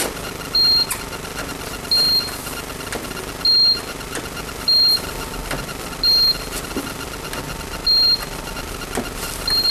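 Handheld paint thickness gauge beeping seven times, one short high beep every second or so, each beep marking a reading as it is pressed against the car's door and sill. It is checking the bodywork for filler, which reads about a thousand microns thick on the door.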